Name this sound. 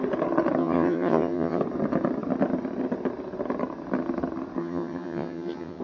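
ball track toy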